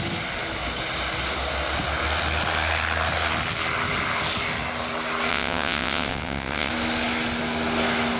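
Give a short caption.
ATR 72 twin turboprop engines and propellers running at high power for take-off, a steady loud roar.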